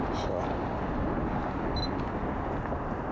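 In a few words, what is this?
traffic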